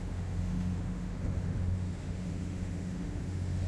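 Rigid inflatable boat's engine running steadily with an even low hum, over a hiss of wind and water.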